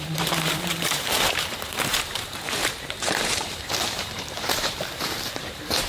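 Irregular crunching and rustling outdoors, about one crunch a second, over a light background hiss.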